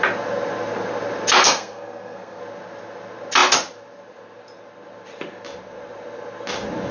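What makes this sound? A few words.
nail gun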